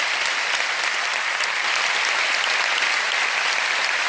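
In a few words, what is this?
applause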